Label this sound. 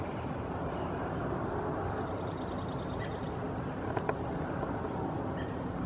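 outdoor ambience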